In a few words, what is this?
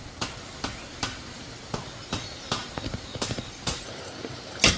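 tool strikes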